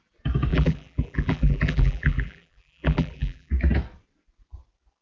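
Typing on a computer keyboard: quick runs of keystrokes in three bursts with short pauses between, stopping about four seconds in.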